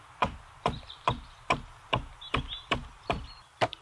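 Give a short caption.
A Silky Bigboy folding saw cutting a wooden pole to length on a stump in two spells of quick, even back-and-forth strokes.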